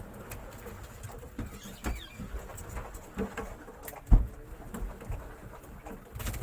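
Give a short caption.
Irregular knocks and thumps from handling gear on a small fishing boat as lines of small fish are hauled aboard.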